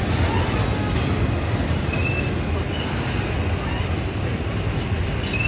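Double-stack intermodal train's well cars rolling past at steady speed, a continuous rumble of steel wheels on rail, with two short, faint high squeaks.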